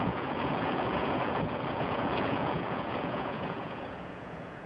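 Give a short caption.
Heavy rain on a moving car, with tyre and road noise, heard from inside the cabin as a dense steady hiss with faint ticks of drops.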